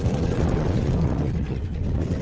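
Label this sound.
vehicle engine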